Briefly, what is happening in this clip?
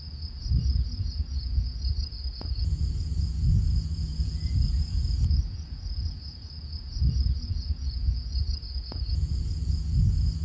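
Looped background track of crickets chirping: a steady high trill over a low rumble with soft thuds.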